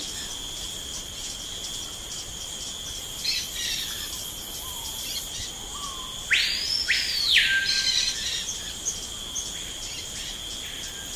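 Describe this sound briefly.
Outdoor nature sound: a steady, high insect trill runs throughout.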